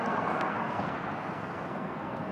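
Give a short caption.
Airbus A380-800 on final approach with landing gear down.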